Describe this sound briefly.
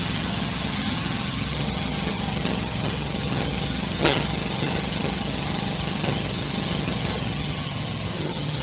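Wheel Horse garden tractor engine running steadily out of sight.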